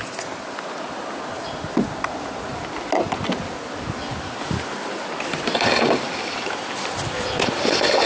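Scattered small clicks, taps and scrapes of plastic car-antenna parts being handled and fitted on the car roof, with a few sharper knocks and two short scraping flurries near the middle and end.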